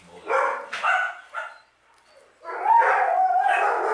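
Alaskan Malamute vocalizing: three short calls in the first two seconds, then a longer call with a falling pitch.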